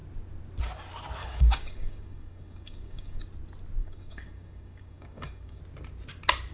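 A clear plastic card case and card being handled on a table. A scraping rustle comes about half a second in, then scattered light clicks, and one sharper click near the end as the case is closed over the card.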